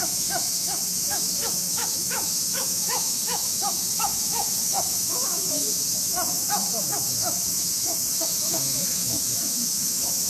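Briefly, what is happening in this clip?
Cicadas droning in a steady, high hiss.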